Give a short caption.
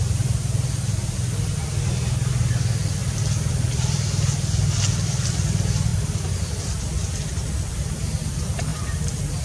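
Steady background noise.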